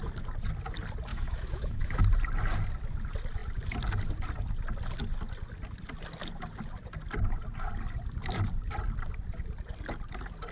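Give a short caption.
Sea water splashing and lapping against the side of a small outrigger canoe, irregular, with a few louder splashes now and then.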